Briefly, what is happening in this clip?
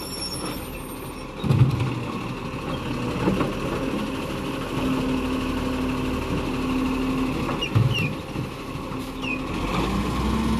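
Garbage truck at work.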